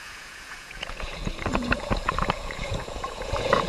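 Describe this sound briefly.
Shallow sea water washing.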